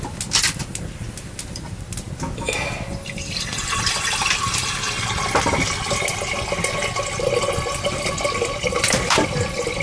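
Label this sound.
water pouring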